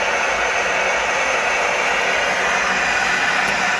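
Steam jetting into an open autoclave chamber through a fully open pilot-operated regulator on a flow test: a loud, steady hiss, a strong flow of steam. It cuts off suddenly near the end.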